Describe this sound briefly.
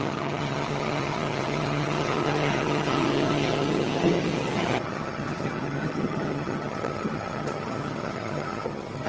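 Truck engines running with street traffic.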